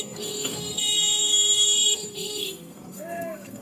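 A loud, high-pitched, even buzzing in several bursts of up to about a second each, with a steady lower tone beneath, stopping about two and a half seconds in.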